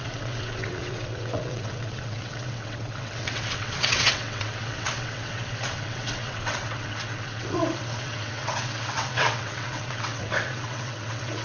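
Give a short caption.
Cooking at the stove: a wooden spoon stirring and scraping a sauce in a frying pan.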